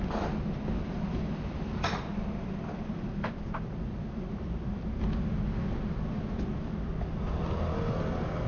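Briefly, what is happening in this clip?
City street traffic: a steady low rumble of passing vehicles.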